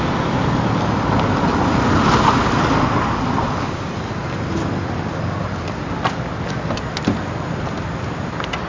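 Street traffic noise, with a car going past that swells and fades about one to three seconds in. After that comes a steady hum of traffic with a few sharp light clicks.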